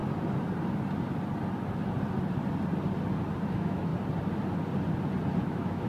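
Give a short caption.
Steady cabin noise of a Corvette cruising at about 65 mph: tyre and road roar with a low engine drone, unchanging throughout.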